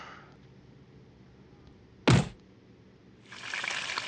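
A single sharp thunk a little past two seconds in, then deep-fryer oil starting to sizzle steadily about a second later.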